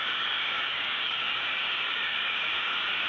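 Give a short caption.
ATV engine running steadily under way on a woodland trail, heard close from on board the quad, its pitch wavering a little with the throttle.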